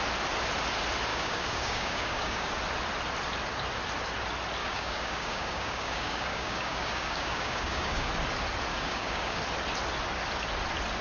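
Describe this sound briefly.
Steady rain falling, an even hiss of drops.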